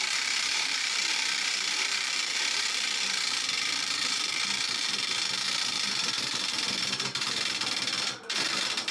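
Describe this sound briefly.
A mechanical rope-tensioning rig runs steadily, pulling a natural-fibre rope tight against a load cell.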